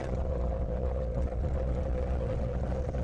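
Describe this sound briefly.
Loud, steady wind rushing over the microphone of a camera on a moving bicycle, with a steady mid-pitched hum underneath.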